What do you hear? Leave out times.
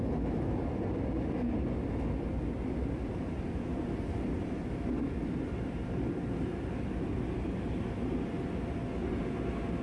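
Seoul Metro Line 9 subway train heard from inside the car, running through a tunnel: a steady rumble of wheels and running gear, with a faint steady whine above it.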